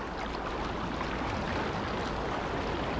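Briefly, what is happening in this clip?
Gulf surf water lapping and sloshing right around a wader, picked up by a camera held at the waterline.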